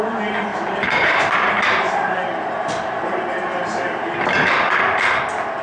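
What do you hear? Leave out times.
Pool balls clacking against one another as they are gathered and racked on a coin-op bar pool table, with many sharp knocks scattered irregularly, over background chatter.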